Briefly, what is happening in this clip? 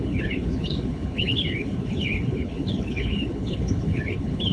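Many small birds chirping continuously in short, quick calls over a low steady background rumble, with a few sharp clicks.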